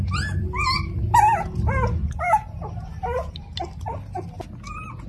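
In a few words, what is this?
puppy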